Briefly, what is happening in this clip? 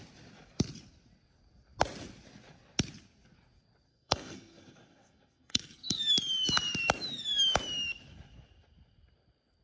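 Aerial fireworks going off.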